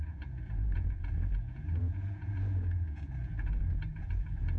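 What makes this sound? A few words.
car engine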